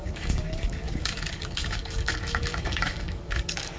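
Hand ratchet with a hex bit clicking in quick, irregular runs as bolts are tightened down.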